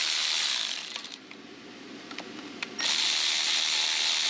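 Cordless electric ratchet spinning out the 10 mm bolts of an LT1 Optispark distributor, running in two bursts. It stops a little over a second in, a few sharp clicks come in the gap, and it starts again about three seconds in.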